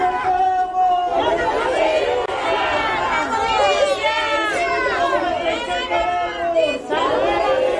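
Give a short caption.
Crowd of protesters, many voices talking and calling out over one another.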